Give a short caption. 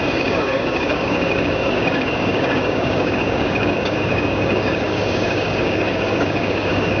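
Class 20 diesel locomotive's English Electric eight-cylinder turbocharged engine running steadily, with a constant high turbocharger whine over its low rumble.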